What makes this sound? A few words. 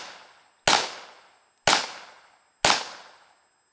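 submachine gun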